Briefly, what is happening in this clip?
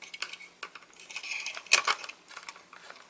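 Irregular small clicks and light clatter of hard plastic and metal parts being handled on an opened laptop, with a screwdriver being set into place.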